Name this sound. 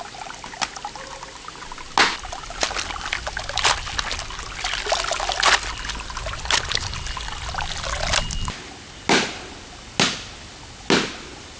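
pounding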